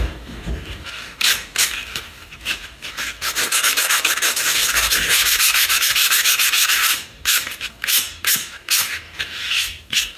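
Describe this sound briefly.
Fine-grit sandpaper rubbed by hand over a painted mason jar, lightly sanding the paint back for a distressed, rustic finish.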